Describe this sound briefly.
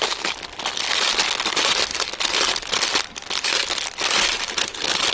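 Plastic packaging crinkling.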